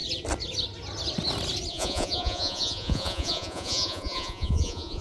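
Small birds chirping repeatedly, with a few sharp clicks in between.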